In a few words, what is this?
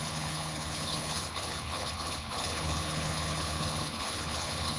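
power tool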